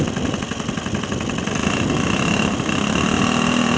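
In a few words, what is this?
model airplane engine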